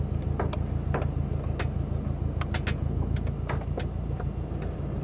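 Car engine idling, heard inside the cabin as a steady low hum. About a dozen sharp ticks are scattered irregularly over it.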